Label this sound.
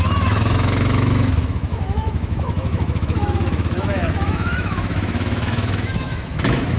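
motorcycle engine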